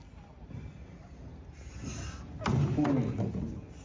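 One axe blow biting into a wooden log during underhand hard-hit chopping: a single sharp chop about two-thirds of the way in, counted as one stroke toward the total needed to sever the block.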